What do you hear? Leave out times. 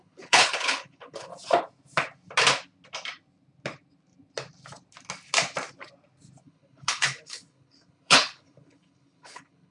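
Sealed box of trading cards being unwrapped and opened: a long run of irregular, sharp crackles and crinkles of plastic wrapping being torn off and crumpled, with clicks of the cardboard box being handled.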